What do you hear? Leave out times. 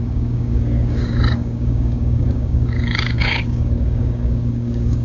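Domestic cat purring steadily as it is stroked, a continuous low rumble.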